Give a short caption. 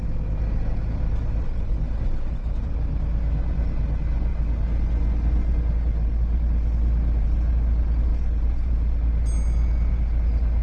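Volvo B7RLE bus's six-cylinder diesel engine running as the bus drives, heard from inside the passenger cabin as a steady low drone.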